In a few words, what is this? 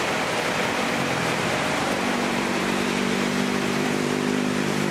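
jet engine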